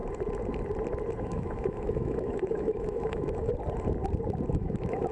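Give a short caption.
Underwater sound picked up by a camera below the surface: a steady muffled rushing and hum, with many faint scattered clicks and crackles.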